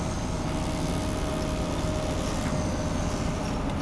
Centre, Ottignies-Louvain-la-Neuve, Belgique - Construction works
Huge construction works, with a lot of cranes and something like 40 workers.